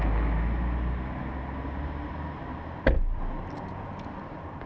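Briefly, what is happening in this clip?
Audi TT-S 2.0-litre turbocharged four-cylinder idling steadily, heard through the exhaust.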